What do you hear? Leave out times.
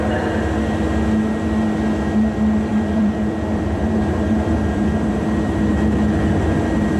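CSX freight train led by GE diesel locomotives approaching and rolling past with a long string of tank cars, a steady rumble of engines and wheels.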